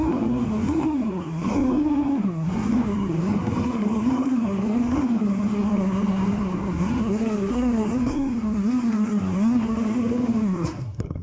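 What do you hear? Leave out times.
FPV quadcopter's brushless motors and Gemfan 7042 propellers whining loudly from the onboard camera, the pitch swooping up and down with throttle.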